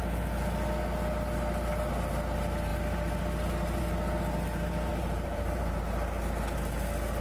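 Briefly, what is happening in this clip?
Jeep engine running steadily as the jeep drives along a rough dirt track, heard from inside the cabin: a constant low rumble with a steady whine over it.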